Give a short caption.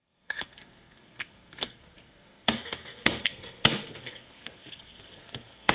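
Hammer blows on a slit metal pipe as it is spread open to take ball bearings.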